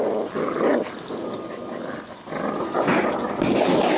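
Puppies growling in play while tugging at a teddy bear together, in rough bouts: one at the start, a quieter spell, then a louder stretch about two and a half to three and a half seconds in.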